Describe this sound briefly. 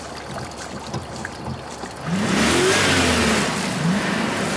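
SUV engine revving hard with its wheels spinning on a muddy track: the car is stuck.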